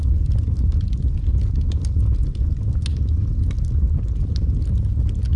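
Logs burning in a fireplace: a steady low rumble of the fire with scattered sharp crackles and pops from the wood.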